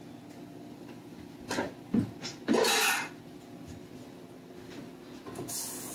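A metal spoon knocks against a glass mixing bowl a few times, then a louder clatter comes about two and a half seconds in. Near the end a kitchen tap starts running.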